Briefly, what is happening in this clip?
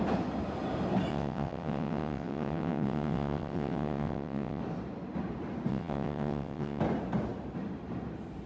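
R46 subway train pulling into the station over the rails, its wheels knocking in an irregular run of clacks over the rail joints. The noise eases as it slows.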